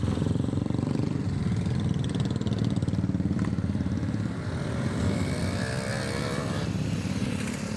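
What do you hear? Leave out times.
Several motorcycle engines running loud and close, bikes pulling away one after another.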